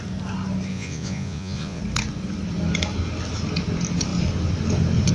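Cats crunching dry kibble: small, irregular crunches and clicks as they chew, over a low steady hum.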